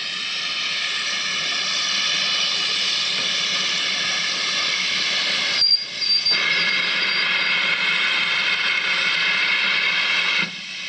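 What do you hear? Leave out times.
Steam hissing from an ex-GWR tender steam locomotive moving slowly, the hiss stepping louder and quieter several times. Brief thin high-pitched squeals come and go a few times.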